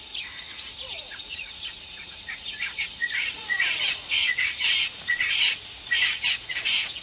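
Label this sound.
birds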